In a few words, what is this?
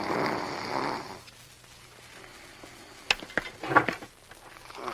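snoring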